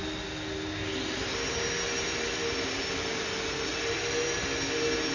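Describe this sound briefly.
Steady drone of running machinery with several held tones and a high whine.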